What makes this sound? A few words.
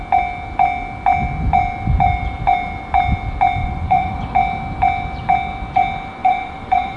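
crossing bell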